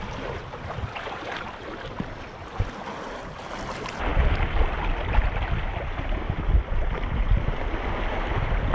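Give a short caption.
Small waves lapping and washing over a rocky shoreline.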